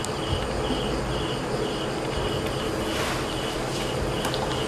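Steady high-pitched insect chirping in the background, short pulses about three a second, with a few faint small clicks.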